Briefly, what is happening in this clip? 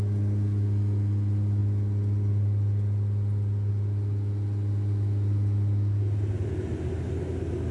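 Cabin drone of a Dash 8-400 turboprop airliner's propellers and engines, heard inside the cabin.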